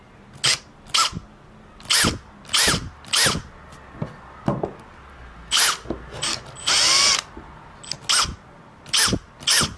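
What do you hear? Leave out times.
Power drill with a small twist bit boring pilot holes into birch for hinge screws, the trigger pulsed in about twenty short bursts, each spinning up and back down.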